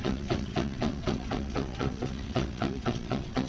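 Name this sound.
cleaver chopping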